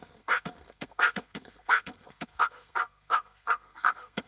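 Goat making a quick, rhythmic run of short throaty sounds, about three or four a second, that sounds like beatboxing.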